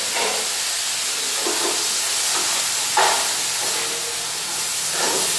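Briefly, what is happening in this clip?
Green vegetables stir-frying in hot oil in a pan on a gas stove.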